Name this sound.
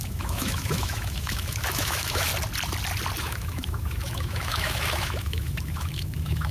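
fish splashing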